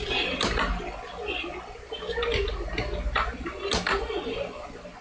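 A few faint, scattered clicks of a computer mouse and keyboard keys, the sharpest about four seconds in, over a quiet room hum.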